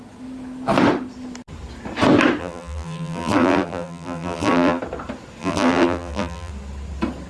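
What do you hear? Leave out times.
A heavy cleaver chopping a carrot on a cutting board.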